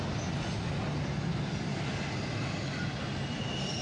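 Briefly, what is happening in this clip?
Double-stack intermodal freight cars rolling past: a steady, loud rumble of steel wheels on the rails.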